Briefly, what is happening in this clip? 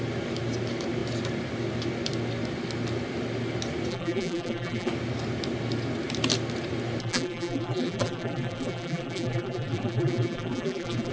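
Occasional light clicks and taps of wooden craft sticks being set down and arranged on a tabletop.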